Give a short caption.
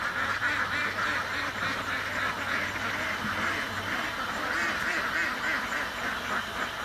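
A large flock of domestic ducks quacking, many calls overlapping in a continuous chorus.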